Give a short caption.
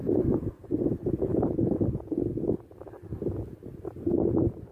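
Wind buffeting a phone microphone.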